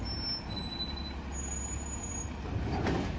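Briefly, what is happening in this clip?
Mack LR garbage truck's engine running, with the Labrie Automizer's automated side arm working a trash can: a series of clunks and bangs.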